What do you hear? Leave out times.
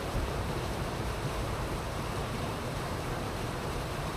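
Water rushing steadily down a narrow concrete channel, a continuous churning rush.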